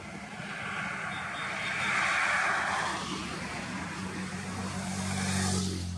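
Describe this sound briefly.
Heavy highway traffic passing.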